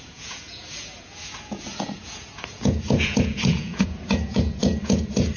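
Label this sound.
mortar and pestle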